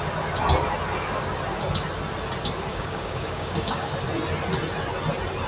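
Computer mouse clicking: four pairs of sharp clicks in quick succession, about a second apart, then a single click about four and a half seconds in.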